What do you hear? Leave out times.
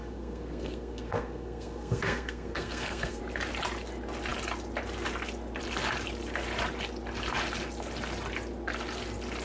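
Hands squishing and kneading moist cornbread dressing in a bowl: an uneven run of soft wet squelches.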